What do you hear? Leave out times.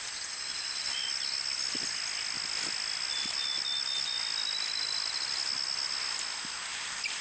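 Early-morning rural outdoor ambience.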